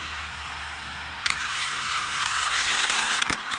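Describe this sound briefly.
Aggressive inline skates grinding down a metal handrail.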